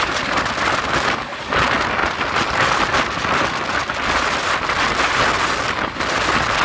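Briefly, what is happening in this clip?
Rush of wind and wheel-and-rail rolling noise from the open doorway of a passenger coach running at speed.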